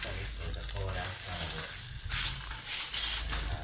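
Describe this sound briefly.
Chicken sizzling on a wire grill rack over hot charcoal.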